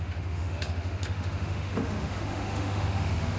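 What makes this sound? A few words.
motor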